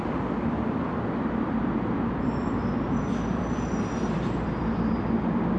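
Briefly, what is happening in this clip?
Steady roar of traffic.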